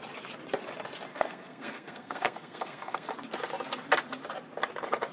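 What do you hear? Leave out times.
Beagle chewing and tugging a thin plastic bag: irregular crinkling and rustling of the plastic with quick crackles.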